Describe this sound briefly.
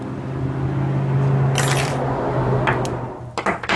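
Rail being slid out of the molded plastic ties of a curved HO scale sectional track: a long scraping rattle as the rail drags through the tie spikes.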